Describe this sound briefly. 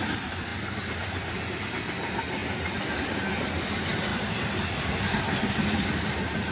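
Double-stack intermodal well cars rolling past, their steel wheels rumbling and clattering steadily on the rails.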